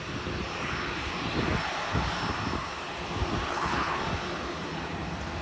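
Twin-engine widebody jet airliner taxiing at low thrust, its engines giving a steady jet hiss with a faint high whine that swells slightly midway as it nears.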